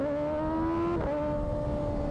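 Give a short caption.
2024 Kawasaki Ninja ZX-6R 636 inline-four, with an aftermarket M4 exhaust, on the road.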